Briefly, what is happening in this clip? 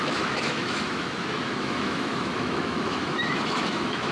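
Rail-mounted track maintenance machines at work during railroad tie replacement: diesel engines and hydraulics running steadily.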